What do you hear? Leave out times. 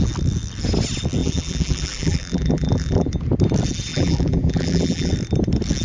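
Shimano Stradic spinning reel cranked in repeated bursts with short pauses, a mechanical whir, as a lure is retrieved.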